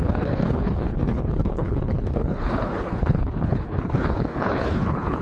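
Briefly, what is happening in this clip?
Airflow buffeting the microphone of a camera on a tandem paraglider in flight: a loud, steady rush of noise that wavers slightly in strength.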